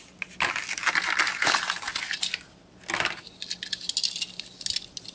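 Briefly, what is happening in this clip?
Hot Wheels cardboard blister card being torn open by hand.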